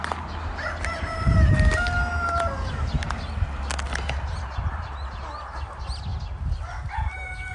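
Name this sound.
rooster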